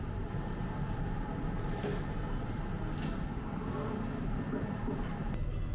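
Steady low rumble of restroom room noise, with two sharp clicks a little over a second apart near the middle and a couple of light knocks later, as a toilet stall door is handled and opened.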